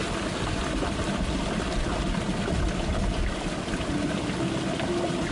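Steady sound of running water.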